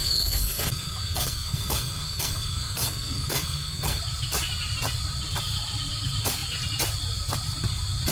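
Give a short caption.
Insects chirping in a high, pulsing trill.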